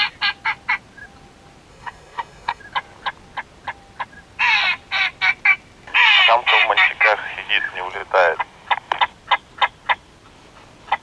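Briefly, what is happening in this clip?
Ducks quacking in several bursts of fast, repeated short calls, with sparser single quacks between the bursts.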